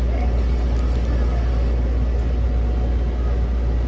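Steady low hum that does not change in level or pitch.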